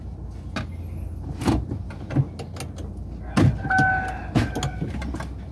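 Plastic console trim around a Chevrolet's gear shifter clicking and knocking as it is handled and fitted, with the loudest knock about three and a half seconds in and a brief high tone just after it.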